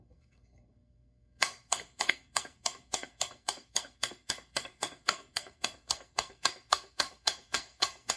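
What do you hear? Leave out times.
Small hammer tapping a pin into a chainsaw's plastic rear handle to hold the throttle trigger. A few light taps, a pause.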